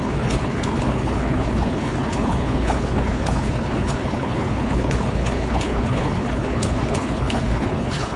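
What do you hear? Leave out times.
Metal ladle scraping and tapping against a stainless-steel mesh strainer as tomato pulp is pressed through it, in scattered sharp clicks and scrapes. Under it runs a steady low machine hum.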